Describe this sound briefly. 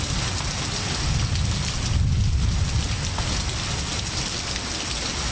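Steady heavy rain falling on pavement, grass and trees, an even hiss.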